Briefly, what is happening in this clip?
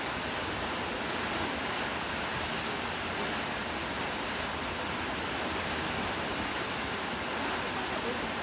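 Steady rush of a tall waterfall plunging into its pool, heard from the rock overhang behind the falls.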